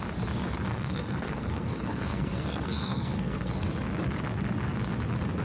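A bird chirping a string of short high notes during the first half, over a steady hiss of rain, with a few sharp light taps.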